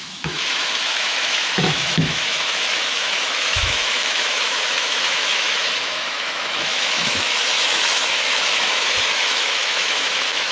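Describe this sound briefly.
Loud sizzling as coconut milk is poured into a hot pan of chicken.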